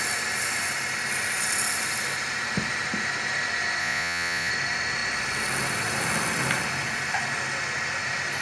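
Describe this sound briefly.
Wood lathe spinning a chair-leg blank with a steady motor whine. A hand tool scrapes and hisses against the turning wood in stretches.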